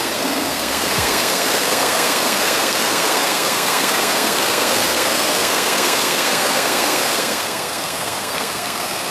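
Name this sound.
stream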